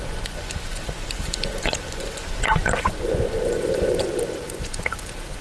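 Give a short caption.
Underwater sound picked up by a diver's camera.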